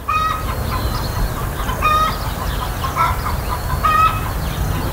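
Backyard chickens clucking faintly, with three short, louder calls about two seconds apart and softer chirps between them.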